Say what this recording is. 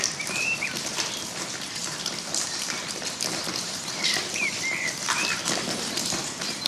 Soundscapes > Urban
INDUSTRIAL WATER DROP kengwai cct
Ambient recording from an abandoned plant in the Charleroi region (25/5/25). Recorded by two Earsight standard Immersive Soundscapes microphones and a Sound Devices Mixpre6
drop, ambient, wind, factory, abandoned, soundscape, water, field-recording